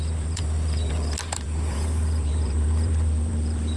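Steady low hum under faint insect chirps repeating at an even rhythm, with three sharp clicks in the first second and a half.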